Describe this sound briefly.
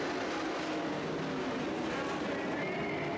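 Several dirt-track race trucks' engines running together at racing speed: a steady, loud drone whose pitches waver up and down as the trucks accelerate and lift through the turns.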